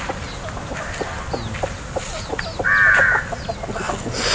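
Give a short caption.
Chickens clucking faintly.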